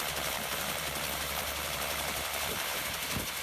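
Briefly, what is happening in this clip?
Bell 47 helicopter's air-cooled piston engine running steadily at ground idle, with the main rotor turning.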